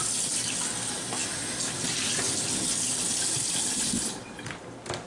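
Water running from a kitchen faucet into a cup in a stainless steel sink, shut off about three and a half seconds in, followed by a couple of light knocks.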